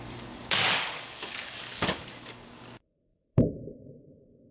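A .22 rifle fires a high-velocity .22 Long Rifle round: a sharp crack that fades over about a second, with a smaller crack about a second later. Then the shot is heard again much louder and close up at the jugs, a very sharp crack that dies away quickly.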